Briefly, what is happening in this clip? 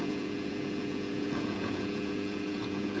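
Drill press running steadily with a constant motor hum, its twist drill cutting a bolt hole into a thick metal plate.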